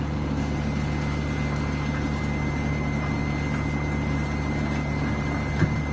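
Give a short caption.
Steady machine hum with a thin high whine held over it, and a few faint clicks.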